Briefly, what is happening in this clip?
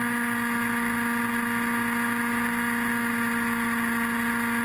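Align T-Rex 700N RC helicopter's nitro glow engine and rotor running in flight, heard on board, at one steady unchanging pitch.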